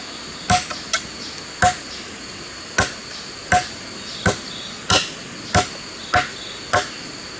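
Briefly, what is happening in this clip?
Machete chopping into a wooden pole laid on a log.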